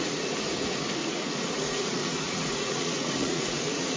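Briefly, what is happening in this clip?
A 175 rpm rotary floor machine running steadily as it is worked across the carpet: an even motor hum over a constant scrubbing hiss.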